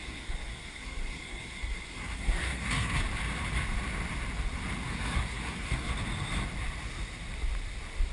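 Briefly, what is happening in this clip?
Footsteps of a body-worn camera's wearer walking over granite boulders.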